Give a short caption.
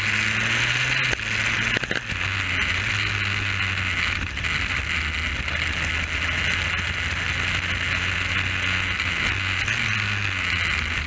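Onboard sound of a superkart's two-stroke engine being run in at speed, its note climbing and dropping several times as the kart accelerates and slows through the corners, with wind rushing past the camera.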